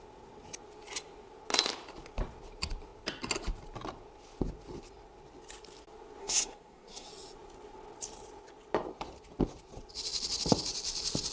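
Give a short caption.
Sharp metal knocks, clicks and clinks as a car alternator is taken apart by hand, its housing screws worked loose and its metal parts handled.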